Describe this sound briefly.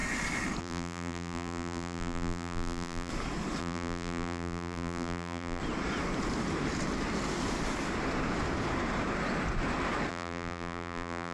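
Wind rushing over a GoPro action camera's microphone as a mountain bike rolls along a grassy dirt track, with the tyres running steadily underneath.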